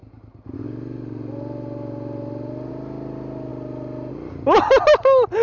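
Suzuki SV650S V-twin engine ticking over quietly, then held at steady high revs for about four seconds while the bike is stuck in soft moorland moss. Near the end come about five very loud short bursts, each rising and falling in pitch.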